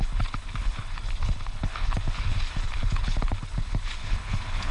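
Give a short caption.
Wind buffeting an action camera's microphone over the rattle and clatter of a cross-country mountain bike ridden fast on a rough, dry dirt trail.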